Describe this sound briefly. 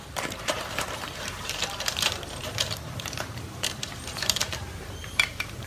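Boiled snails in their shells being ladled out of an aluminium pot onto a ceramic plate with a plastic ladle: irregular clicks and clatters of shell against shell, ladle and plate.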